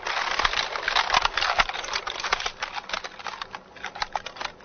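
A firing squad loading their rifles: a dense clatter of many rifle bolts and actions being worked at once, thinning to scattered clicks after about two seconds.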